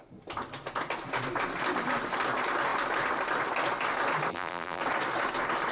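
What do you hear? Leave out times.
Small audience applauding: a first clap a moment in.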